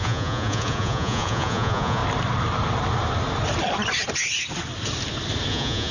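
Steady outdoor background rumble and hiss with a constant high-pitched tone, and a brief burst of camera-handling noise as the camera is swung about four seconds in.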